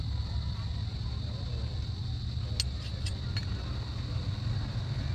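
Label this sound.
cable repair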